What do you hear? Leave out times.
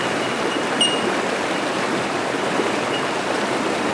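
Fast-flowing creek rushing steadily over rocks in a continuous white-water wash.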